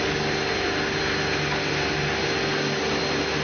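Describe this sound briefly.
Vacuum cleaner motors running steadily while an upright vacuum is pushed back and forth over carpet.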